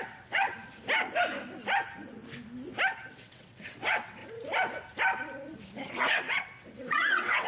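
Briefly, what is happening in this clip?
A pack of small Chinese crested dogs barking in play.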